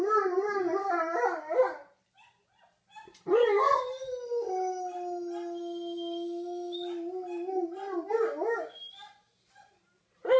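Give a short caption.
Two male dogs howling in five long bouts with brief pauses between.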